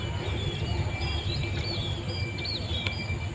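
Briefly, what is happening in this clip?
Many small birds chirping and twittering in the trees, with a steady high insect buzz underneath and a low rumble of wind or handling noise.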